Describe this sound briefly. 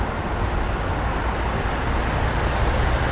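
Steady city traffic noise from a riverside road, a continuous low rumble of passing cars.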